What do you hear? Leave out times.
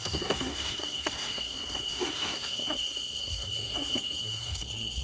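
Chorus of night insects: a steady high-pitched trill with several faster pulsing layers above it. Under it, footsteps and dry corn leaves rustle and crackle in short scattered bursts as someone pushes through the plants.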